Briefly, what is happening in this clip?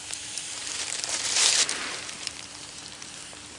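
Wood campfire crackling with scattered sharp pops while a moose steak is laid on a wire grill over the flames.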